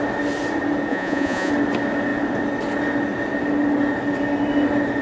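Hurtigruten coastal ship's engines and ventilation machinery running steadily: a continuous drone with a held low tone and a thinner whine above it.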